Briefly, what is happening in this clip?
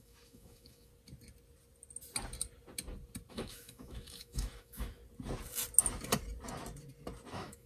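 Irregular small metal clicks, taps and rattles as a Spyderco folding knife is reassembled.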